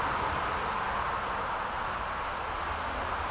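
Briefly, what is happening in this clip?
Starter motor cranking the 1952 Fordson E83W's side-valve four-cylinder engine without it catching.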